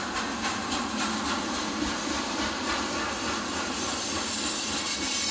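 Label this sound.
freight train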